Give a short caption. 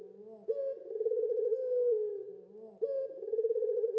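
Caged puter lokal dove, a pale ringneck-type collared dove, cooing loudly.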